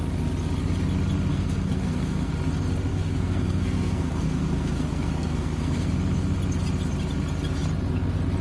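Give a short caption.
Cub Cadet 2084 garden tractor's engine running steadily under load while mowing with a 60-inch Haban deck, a loud low hum that swells and eases slightly.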